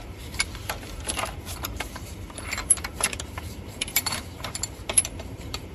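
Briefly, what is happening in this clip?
Hand tools and metal engine parts clicking and clinking at irregular intervals during engine reassembly, over a low steady hum.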